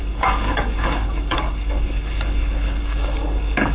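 A few light clicks and taps, the sharpest one under half a second in, over a steady low hum.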